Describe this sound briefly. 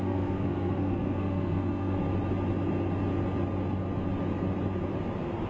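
Light aircraft's piston engine and propeller droning steadily, heard inside the cabin in cruise, with a faint high steady tone coming and going.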